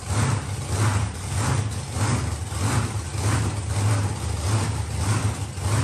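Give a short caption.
Supercharged, methanol-fuelled monster truck engine starting up on a splash of petrol poured into the supercharger.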